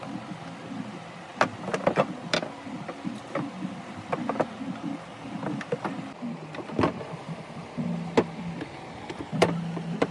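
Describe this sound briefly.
Plastic-wrapped tricycle parts, the metal frame and plastic wheels, being lifted out and set down on a table.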